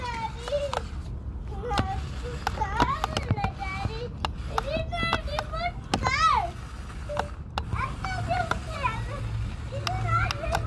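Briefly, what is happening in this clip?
A young child's high voice calling out and exclaiming again and again while playing.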